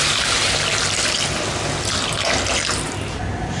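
Water poured from a steel tumbler into a hot kadai of frying vegetables, splashing as the sizzle dies down and the pan goes quiet near the end. About half a litre of water is added so the vegetables can boil.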